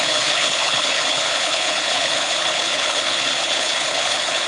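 Countertop electric blender running steadily, its motor whirring with a constant high whine as it purées chillies, garlic, coriander and liquid into a smooth sauce.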